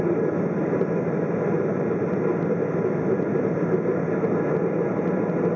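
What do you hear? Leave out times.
Cabin noise of a Boeing 777-200's GE90 turbofans and airflow during the climb after takeoff, heard from a window seat beside the engine: a steady, even drone with a few faint steady tones above it.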